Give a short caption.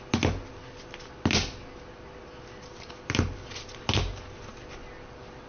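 Rigid plastic card holders clicking and tapping against each other and the table as a stack of cards is handled and one is set down: about seven short sharp clicks.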